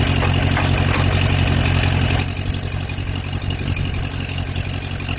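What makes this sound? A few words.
tractor engine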